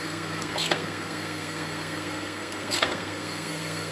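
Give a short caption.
Jones and Shipman 540 surface grinder running steadily, its grinding wheel taking passes across a thin steel vise jaw under flood coolant.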